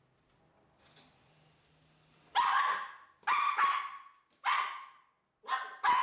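A West Highland White Terrier barking at a spiny chestnut burr: a run of about six barks starting a little over two seconds in, some in quick pairs.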